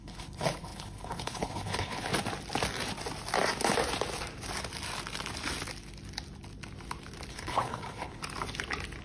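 Plastic packaging and bubble wrap crinkling and rustling as a parcel is cut open and unwrapped by hand. The crinkling is loudest about three and a half seconds in, and there is one short sharp click near the end.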